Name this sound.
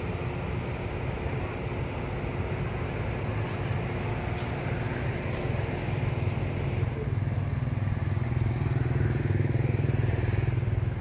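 vehicle engine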